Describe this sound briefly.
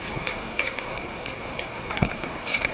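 Java macaque chomping on a mouthful of beans and onions: irregular short clicks of chewing.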